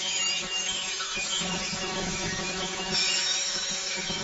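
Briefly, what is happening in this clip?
Loud, harsh, rasping audio from a voice-changer app's 'Mini Robot 2' effect: a recording played back through the robot filter, with steady humming tones over noisy hiss.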